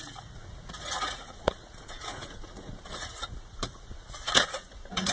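A small hand digging tool scraping and chipping into stony soil at an excavation, with stones and earth clinking and crunching in irregular strokes; the sharpest knock comes about four and a half seconds in.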